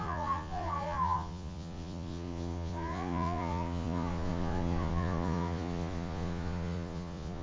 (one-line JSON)
{"title": "Taifeng Rd., Taimali Township - Small village", "date": "2014-09-05 10:47:00", "description": "Small village, Cicadas and traffic sound, The weather is very hot\nZoom H2n MS +XY", "latitude": "22.61", "longitude": "121.00", "altitude": "30", "timezone": "Asia/Taipei"}